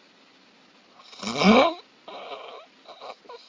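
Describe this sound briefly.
A sleeping person snoring loudly and irregularly, about half a dozen rasping snores of uneven length, each with a pitch that rises and falls. This is the 'danger' stage of snoring, in which the airway is narrowed and apneas appear.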